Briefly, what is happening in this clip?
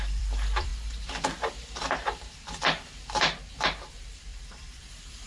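Knife slicing green peppers on a plastic cutting board.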